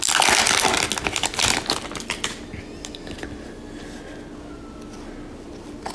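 An Upper Deck Series 2 hockey card pack's foil wrapper crinkling and crackling as it is torn open and the cards are pulled out. The crinkling stops about two seconds in, leaving only a few faint clicks of the cards being handled.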